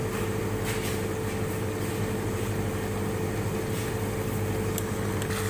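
Steady mechanical hum of a running motor, with a couple of faint clicks.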